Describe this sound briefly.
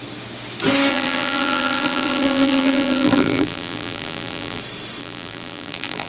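NEMA 17 stepper motor (Kysan 1124090, 1.8°) driving a 3D printer's x-axis carriage on a GT2 belt, under a Pololu A4988 driver at 1/16 microstepping.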